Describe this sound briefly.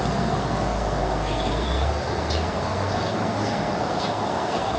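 Outdoor ambience of insects chirping in short, repeated high trills, with a few sharp bird chirps.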